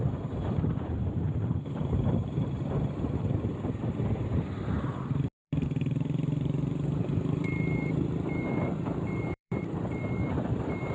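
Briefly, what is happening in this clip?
Wind rushing over the microphone and a motor scooter's engine running while riding down a road.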